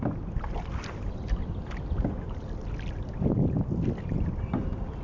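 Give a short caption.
Canoe paddle strokes splashing and dripping in the water.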